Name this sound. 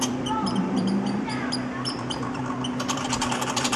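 squirrel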